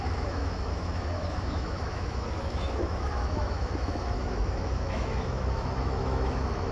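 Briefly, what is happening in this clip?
Insects buzzing and chirring in riverside woodland, faint and steady.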